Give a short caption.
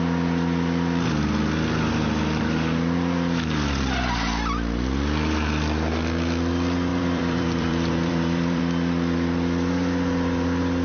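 Ventrac compact tractor engine running steadily at high speed while driving a KC220 stump grinder.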